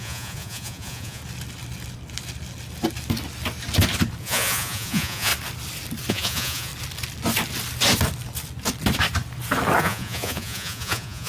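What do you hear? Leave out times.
Snow being scooped up and packed into a snowball by a gloved hand: irregular crunching and scraping, coming in clusters, over a faint low steady hum.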